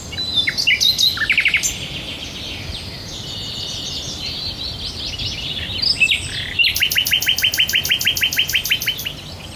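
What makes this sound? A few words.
songbird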